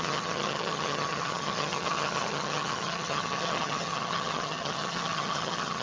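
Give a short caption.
Engine of a small wheat and rice reaper machine running steadily.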